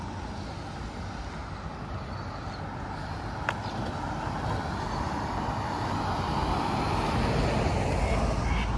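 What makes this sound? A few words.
car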